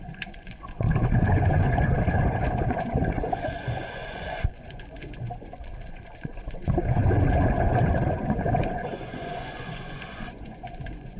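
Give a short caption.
Scuba diver breathing underwater through a regulator.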